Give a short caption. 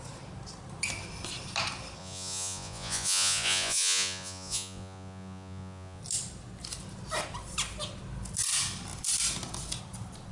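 Clear adhesive tape being worked along the edges of a paper book dust jacket: irregular short rips and crackles as strips are pulled off the roll and pressed down, with the paper jacket rustling under the hands.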